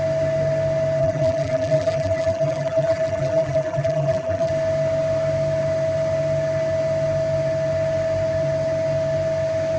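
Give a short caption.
Vacuum pump running steadily, holding vacuum on a resin-infusion bag.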